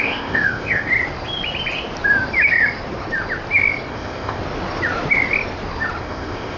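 Birds singing: short whistled chirps and trills, sliding up and down, come several times a second over a steady high insect buzz.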